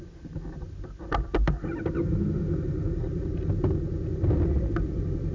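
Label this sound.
motorcycle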